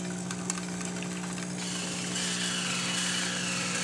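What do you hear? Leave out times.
NEC EM rotary-disc capsule counting machine running: a steady motor hum with a low tone and its overtones, broken by scattered sharp clicks of softgel capsules dropping through the chutes into amber bottles.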